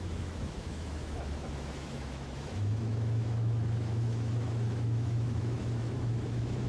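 A pontoon boat's outboard motor running at speed, its hum growing louder about two and a half seconds in, over wind on the microphone and the rush of churning wake water.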